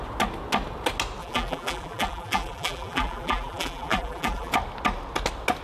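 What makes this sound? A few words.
hatchet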